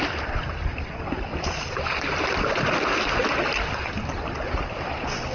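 Small sea waves washing and splashing over rocks in shallow water, swelling a little about halfway through.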